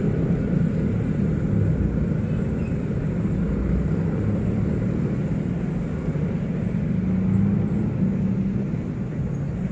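Freight train of loaded clinker hopper wagons rolling away along the track: a steady low rumble of the wagons and the locomotive's diesel engine, fading slightly near the end.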